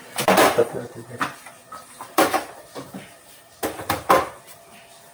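Items being shifted around on refrigerator shelves: a few short knocks and clunks with quiet gaps between.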